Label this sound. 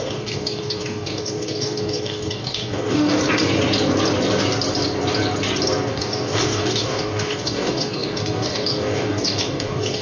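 frying ghee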